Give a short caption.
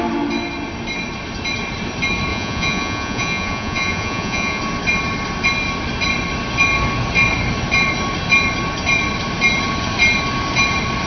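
QJ-class 2-10-2 steam locomotive sounding its whistle for a grade crossing.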